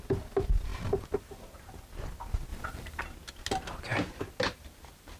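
Scattered light knocks, clicks and rustles of handling close by, irregular and uneven in loudness, with a short spoken "okay" near the end.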